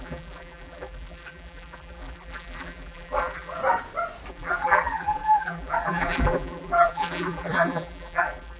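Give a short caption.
Five-week-old German Shepherd puppies whining and yipping.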